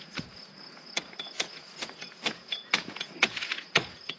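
Hatchet chopping at a wooden pole held upright, a sharp knock about every half second.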